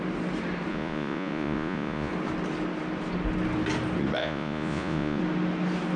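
Steady low electrical hum from a household appliance, with two short, sharp sounds close together about four seconds in.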